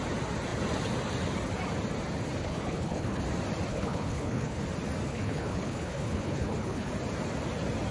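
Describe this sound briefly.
Steady rushing of the Niagara River's white-water rapids close by.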